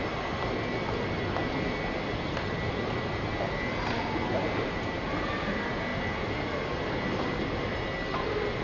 cologne/bonn airport - hall d - departure area
soundmap nrw: social ambiences/ listen to the people - in & outdoor nearfield recordings
14 June 2009